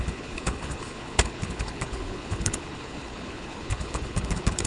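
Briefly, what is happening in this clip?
Typing on a computer keyboard: irregular key clicks in quick runs.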